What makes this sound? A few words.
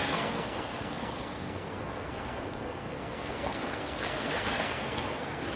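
sea waves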